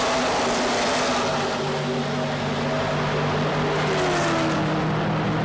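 A pack of stock cars racing past at full throttle, very loud. Their V8 engines run at high revs, the overlapping engine notes falling in pitch as the cars go by.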